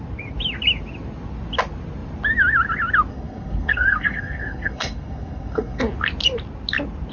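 Budgerigar chirping and warbling in short, wavering phrases. Two sharp clicks stand out, about one and a half seconds in and again midway.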